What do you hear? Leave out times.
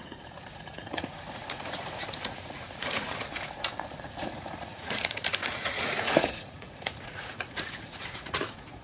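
Kitchen prep sounds: a run of quick taps and clicks.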